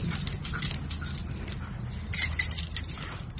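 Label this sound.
dog collar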